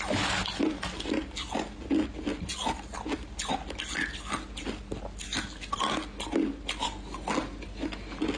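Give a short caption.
Crushed ice being bitten and crunched between the teeth close to the microphone.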